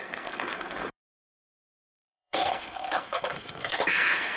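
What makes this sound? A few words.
car door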